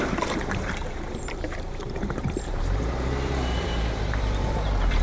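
Boat launch at a river ramp: a few light knocks as the aluminium boat floats off its trailer, then, about halfway through, a vehicle engine comes in and runs low and steady, the tow car getting ready to pull the empty trailer out of the water.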